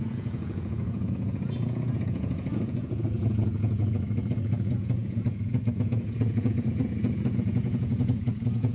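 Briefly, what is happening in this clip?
Drag-race motorcycle engines running at a steady pitch.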